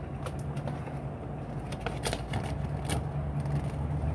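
Cardboard snack box being handled: a few faint clicks and rustles, over a low steady hum.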